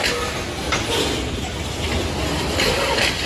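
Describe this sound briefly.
Freight train of covered hopper cars rolling past, a steady low rumble with the wheels clicking sharply over rail joints at uneven intervals.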